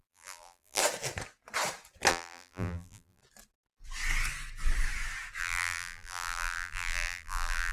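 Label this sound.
lint roller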